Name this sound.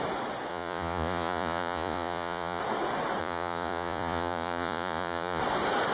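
boat wake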